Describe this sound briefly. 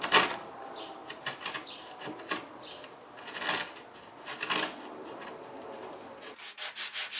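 Hand-shaping a glued-on walnut patch on a table corner.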